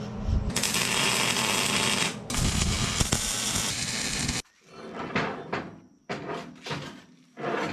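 MIG welder arc crackling steadily for about four seconds as it welds AR-400 steel plate, stopping abruptly. After that come several short scrapes and clanks of steel plates being handled.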